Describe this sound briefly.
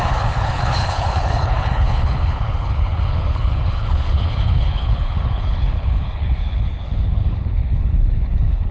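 BAe 146-100's four Lycoming ALF502 turbofan engines at take-off power: a high whine rising in pitch over a heavy rumble as the jet rolls down the runway.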